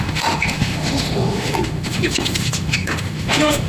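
Pickleball paddles hitting the plastic ball during a rally: a run of sharp pops, each a second or less apart.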